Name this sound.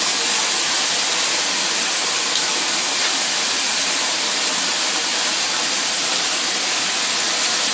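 deep frying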